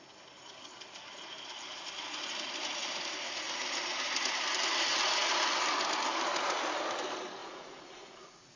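Large-scale garden-railway model train running along the track: the electric locomotive's motor and gears whir and the wheels click over the rails, growing louder midway as it comes closest, then easing. The sound cuts off abruptly about eight and a half seconds in.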